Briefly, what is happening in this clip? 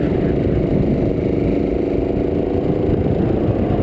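Racing kart engine heard close up from the kart itself, running hard throughout.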